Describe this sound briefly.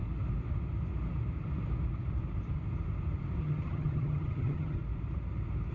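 Steady, deep rumble inside the cabin of a Boeing 747-400 on final approach, heard at a window seat over the wing: the jet engines and the rush of air over the fully extended flaps.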